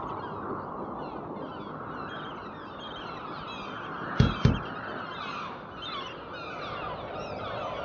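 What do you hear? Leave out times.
Birds calling throughout over a steady outdoor background.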